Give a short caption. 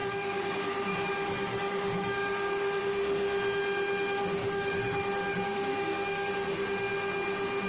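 CNC router spindle running steadily with a high-pitched whine while a two-flute ball end mill carves a contoured relief in wood, over an even hiss. Fainter tones glide up and down beneath it as the machine's axes move.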